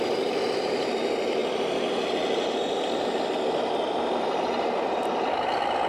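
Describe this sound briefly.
Radio-controlled model semi-trucks' sound modules playing a diesel engine running steadily through their small loudspeakers.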